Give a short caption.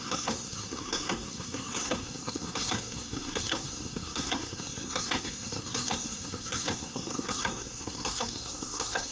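Model steam boiler plant running.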